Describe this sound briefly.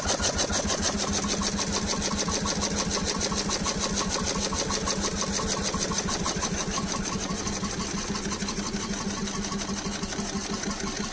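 1923 BMV (Björneborgs Mekaniska Verkstad) 10 hp single-cylinder stationary farm engine running steadily with a rapid, even beat.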